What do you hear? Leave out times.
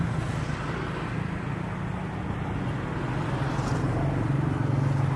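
Bombardier Global 7500's twin turbofan jet engines running as the jet rolls along the runway, a steady roar with a low hum that grows louder.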